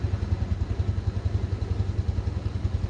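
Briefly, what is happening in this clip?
Motorcycle engine idling steadily, its exhaust giving a rapid, even low throb.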